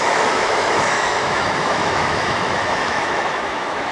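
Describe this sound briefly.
LNER Azuma train, two coupled units, passing at speed: a steady rush of wheels on rail, with a high whine that slowly falls in pitch.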